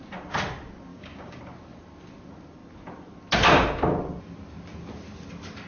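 A wooden door is shut with a loud bang about three and a half seconds in, ringing briefly, after a single sharper click near the start.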